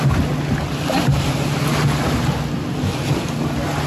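Wind buffeting the microphone over small waves lapping at a shallow stony shore, with two dull knocks, one just after the start and one about a second later.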